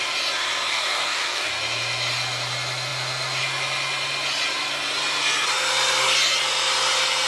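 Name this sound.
hair dryer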